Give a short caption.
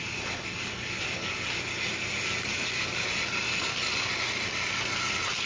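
Small toy train's motor and gears whirring steadily as it runs along plastic track, slowly growing louder as the engine nears.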